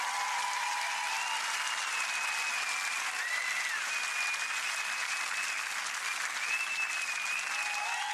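Studio audience applauding, a dense steady clapping with a few long high tones drawn out over it.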